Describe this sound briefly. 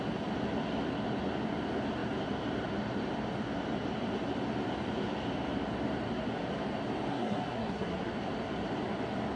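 Steady running noise of a Hokkaido Shinkansen train heard from inside the passenger car: an even rumble and hiss of wheels and air at speed.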